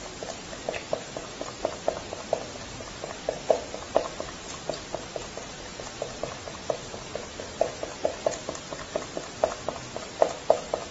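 Highlighter marker tip dabbed again and again onto clear slime: a faint, quick series of soft taps, about three a second, stopping shortly before the end.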